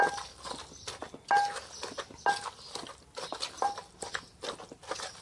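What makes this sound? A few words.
mortar and pestle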